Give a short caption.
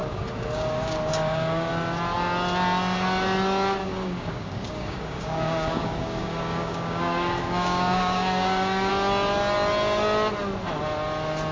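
Spec MX-5 (NC Miata) race car's four-cylinder engine under load, its pitch climbing as it accelerates.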